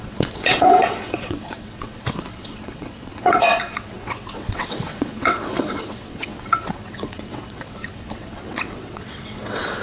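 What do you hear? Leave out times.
Two people eating with their hands: quiet chewing and mouth sounds, broken by scattered short clicks and clinks of a spoon and dishes.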